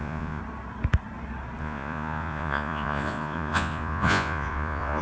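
BMX bike knocking and clattering against brick paving and a wall ledge: two short knocks about a second in, then sharper impacts with the loudest about four seconds in. A steady traffic hum runs underneath.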